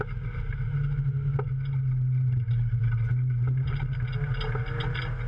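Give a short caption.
Toyota Yaris off-road race car's engine running hard under load, heard from inside the caged cockpit. Its pitch rises and falls with throttle and gear changes.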